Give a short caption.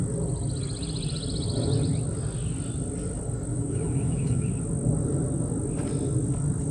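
Outdoor ambience: a steady high insect drone under a low background rumble.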